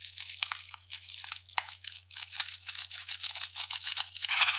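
Small rubber balloon being cut open with small scissors and its red glitter squeezed out into a glass bowl: irregular crackling clicks and rustling, with a louder rustle near the end.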